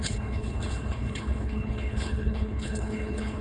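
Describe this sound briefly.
CSX freight train of tank cars rolling past on the rails: a steady low rumble of the cars.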